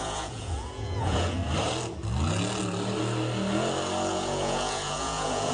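Monster truck engine revving up and down, then held at high revs.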